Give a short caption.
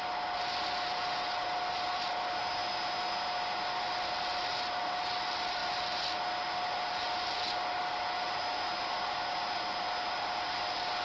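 Small electric motor spinning a sanding disc, running at a steady pitch with a high whine over a hiss; the hiss grows rougher now and then.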